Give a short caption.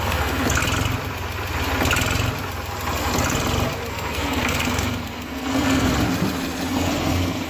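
Ford 3000 tractor's three-cylinder engine running as the tractor is driven.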